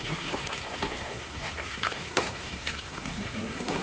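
Masala-coated chicken pieces frying in hot oil: a steady sizzle and crackle, with a few sharp ticks.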